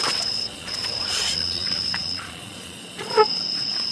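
Crickets trilling in one steady high note that breaks off twice briefly, with a few sharp clicks over it, the sharpest about three and a half seconds in.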